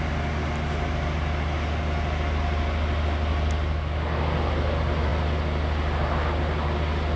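Ferry's engines running with a steady low drone. A rushing noise grows in over it about halfway through.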